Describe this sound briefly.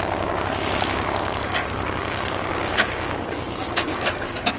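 Wright R-2600 Cyclone radial engine of a TBM-3E Avenger running on the ground with the propeller turning.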